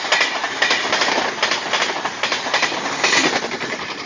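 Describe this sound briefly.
Express train's LHB passenger coaches passing close by at speed: a steady rolling rumble with rapid clickety-clack of wheels over rail joints.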